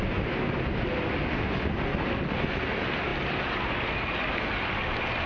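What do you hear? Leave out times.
Wind buffeting the microphone with a few knocks.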